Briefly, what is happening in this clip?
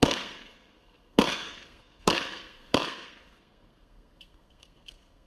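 Springfield XD(M) 5.25 semi-automatic pistol firing a stage string.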